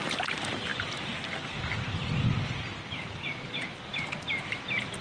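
A mirror carp flapping on an unhooking mat, a few quick slaps right at the start, then a small bird chirping a quick run of short notes over outdoor background near the end.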